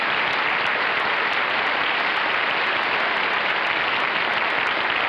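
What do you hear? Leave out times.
Studio audience applauding steadily and without a break.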